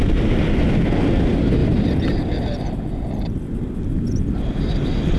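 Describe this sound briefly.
Wind rushing over the microphone of a camera on a tandem paraglider in flight: a loud, steady low rumble.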